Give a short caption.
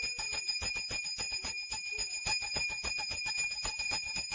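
Puja hand bell (ghanti) rung quickly and without a break during worship.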